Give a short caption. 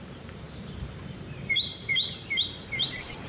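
Many small birds chirping and twittering together in a dense, continuous chorus of short, high calls.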